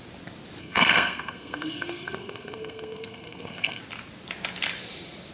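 An empty thin plastic jelly cup set down on a hard tabletop: one sharp plastic clack about a second in that dies away quickly, followed by a few faint small clicks.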